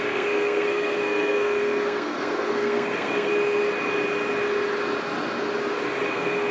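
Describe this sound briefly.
Workhorse upright vacuum running steadily as it is pushed back and forth over low-level commercial loop carpet, pulling fine dry soil out of it. A steady motor hum with a higher whine that comes and goes.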